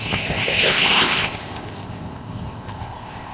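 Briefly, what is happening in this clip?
Bicycle tyres hissing and spraying through a flooded path's puddle.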